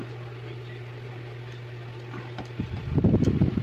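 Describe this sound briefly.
Handling noise of a smartphone's SIM card tray being slid out and set down on a tabletop.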